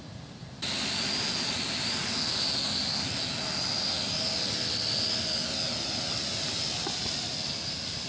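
Small electric quadcopter's motors and propellers whining in flight, starting abruptly about a second in. The high whine wavers a little in pitch as the motors change speed.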